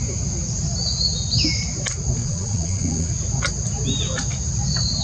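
Steady high-pitched drone of insects, with a few short chirps that fall in pitch and several sharp clicks.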